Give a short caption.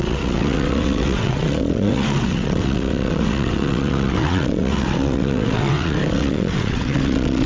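KTM 500 EXC enduro motorcycle's single-cylinder four-stroke engine working hard off-road, its pitch rising and falling again and again as the throttle is opened and shut.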